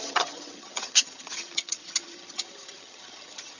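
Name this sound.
hand tools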